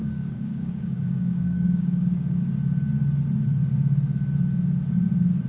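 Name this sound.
drone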